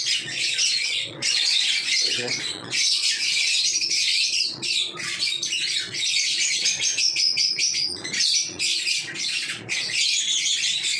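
A room full of caged lovebirds chattering: a dense, continuous mass of high, overlapping chirps and squeaks from many birds at once.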